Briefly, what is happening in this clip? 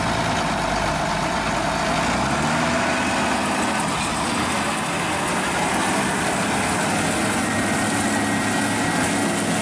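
International 5288 tractor's turbocharged six-cylinder diesel running steadily under load while pulling a Vermeer 605M round baler through cornstalks.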